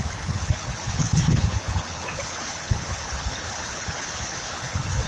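Shallow river running steadily over stones. A few short low thuds come in the first two seconds and once more about three seconds in.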